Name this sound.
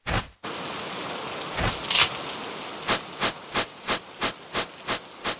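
rain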